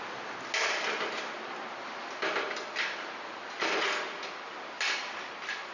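Sharp metal knocks and clanks against a stainless-steel machine frame as a leg bracket is fitted and bolted on: four loud knocks at irregular intervals of about a second or more, with a few lighter taps between them.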